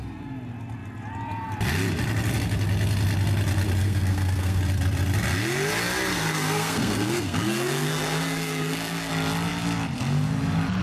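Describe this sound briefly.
Mega mud truck engine revving hard and running at high rpm, its pitch rising and falling with the throttle.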